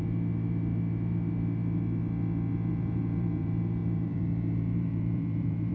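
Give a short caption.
Boeing 767-300ER in flight heard from inside the cabin: a steady low drone of the jet engines and airflow, with a faint, steady high whine above it.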